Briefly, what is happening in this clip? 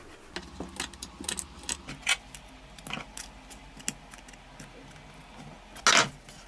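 Thin rusty metal frames from an old flip calendar clinking against each other and against a wooden tabletop as they are separated by hand: a dozen or so sharp single clinks.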